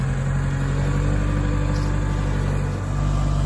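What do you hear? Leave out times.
Kubota compact tractor's diesel engine running steadily as it moves a load on its front-loader forks.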